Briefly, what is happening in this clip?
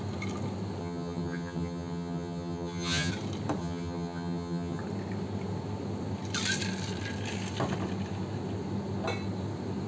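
A stainless steel cocktail shaker being poured into glass shot glasses, with short pouring swishes and a few sharp metal-on-glass clinks.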